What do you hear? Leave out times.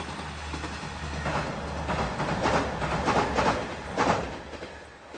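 Two-car diesel railcar of the JR Hachikō Line passing, its engine a steady low hum.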